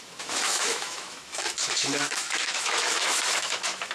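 Rummaging in a backpack: rustling and crinkling of paper and fabric as a large rolled paper calendar poster is pulled out, louder in the second half. A brief low vocal sound comes about two seconds in.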